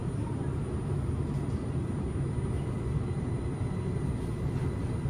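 Interior running sound of a Linimo 100-series HSST maglev train in motion: a steady low rumble with faint, steady high whining tones from its electrical drive.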